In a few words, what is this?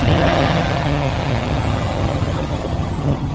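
truck engine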